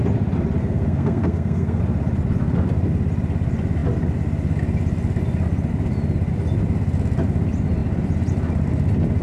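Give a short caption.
Ride-on miniature railway train running along its track: a steady low rumble with no letup, heard from a passenger car.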